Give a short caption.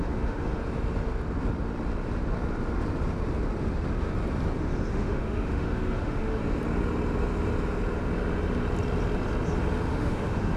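Motorcycle riding at speed: wind buffeting the rider's microphone, with the engine running at a steady pitch underneath.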